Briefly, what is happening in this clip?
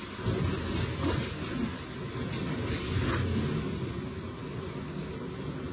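Water splashing and running while kitchen cupboards are washed down.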